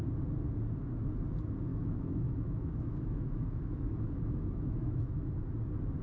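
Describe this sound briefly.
Steady low rumble of road and tyre noise mixed with the engine, heard inside the cabin of a 2018 Hyundai Tucson 2.0 CRDi, a four-cylinder turbodiesel, cruising at a constant highway speed.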